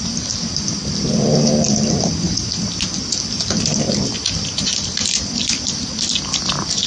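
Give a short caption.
Orange-and-white domestic cat chewing a freshly caught rodent.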